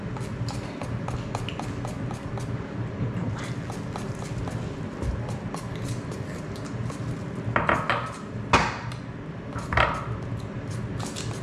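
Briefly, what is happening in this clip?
Small kitchen knife peeling green ambarella fruit, with soft repeated clicks and scrapes of the blade, and a few louder clinks and knocks against the dishes, over a steady low hum.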